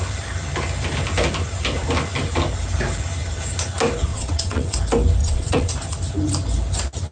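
Grooming scissors snipping through a Persian cat's long fur: faint, quick snips, coming thicker and sharper from about three and a half seconds in.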